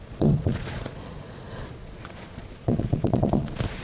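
Metal clicks from a CPU delidding tool being turned with a hex key under heavy force to shift the heat spreader: one sharp click about half a second in, then a quick run of about eight clicks near three seconds.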